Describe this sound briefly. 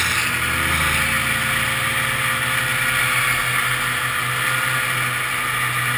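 1995 Ski-Doo Grand Touring's two-stroke engine running on the trail, heard from the sled itself.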